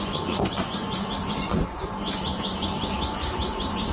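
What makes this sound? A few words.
bird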